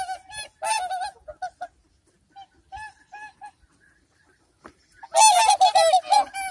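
A flock of swans calling with short honking notes: a quick run of calls at the start, a few single honks, then a loud, dense burst of overlapping honks from about five seconds in.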